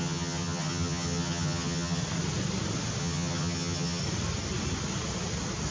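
Steady outdoor background noise: an even rushing hiss over a low hum, with no monkey calls.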